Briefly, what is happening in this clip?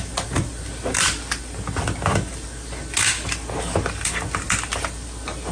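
Kitchen shears snipping and cracking through a lobster's tail shell: irregular sharp clicks and crunches, with a few louder cracks spread through.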